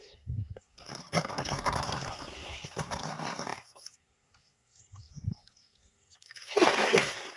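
Water splashing and sloshing in a stream, in two bouts: a longer one about a second in, and a shorter, louder one about six seconds in.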